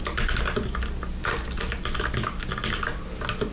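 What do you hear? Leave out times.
Typing on a computer keyboard: quick runs of keystrokes with short pauses between them, as shell commands are entered.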